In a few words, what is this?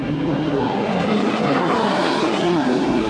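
race car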